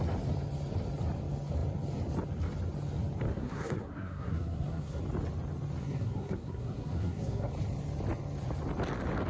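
Panga boat under way: a steady outboard motor hum under heavy wind buffeting the microphone, with the hull knocking and slapping through choppy water a few times, once about two-thirds of the way in and again near the end.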